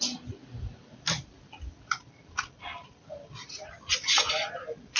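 Scattered light clicks and plastic scraping as fingers work the internal battery's cable connector loose from a laptop motherboard, with a louder, sharper click near the end.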